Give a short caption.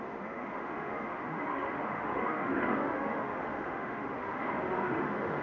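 Airbus A321-231 with IAE V2500 turbofan engines taking off.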